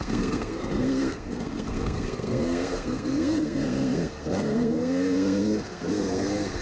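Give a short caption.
Yamaha YZ250X two-stroke dirt bike engine revving hard while it rides a rough motocross track, its pitch climbing and dropping again and again as the throttle is worked and the gears are shifted.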